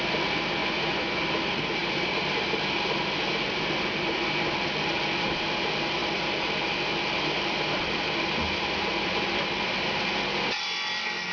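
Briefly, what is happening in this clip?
Homemade table saw's 10-inch, 40-tooth blade, belt-driven by a 3 hp single-phase electric motor, running and cutting through a piece of oak.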